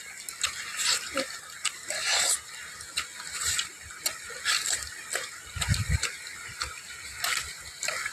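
Close-up eating sounds: lips smacking and teeth chewing on cooked chicken, heard as irregular sharp wet clicks, about two a second.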